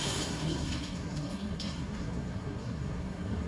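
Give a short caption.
Water running from a newly installed commercial kitchen faucet into the sink during a leak test.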